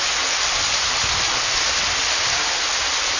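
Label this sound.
water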